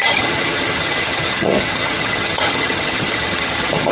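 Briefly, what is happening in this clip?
A few light clinks of a metal spoon against a glass bowl and glasses as sliced strawberries are spooned out.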